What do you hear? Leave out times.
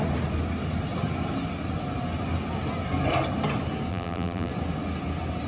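Caterpillar 320C hydraulic excavator's diesel engine running steadily under load while it digs and swings, with a few short sharp knocks.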